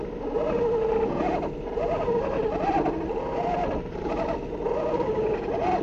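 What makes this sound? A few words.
RC car motor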